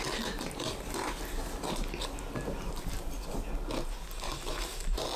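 Egg, vanilla and sugar being stirred by hand in a mixing bowl: the utensil scrapes and clicks irregularly against the bowl through the wet, gritty mixture, with one louder knock near the end.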